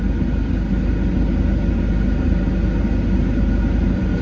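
Steady low hum of a car's engine idling, heard from inside the cabin.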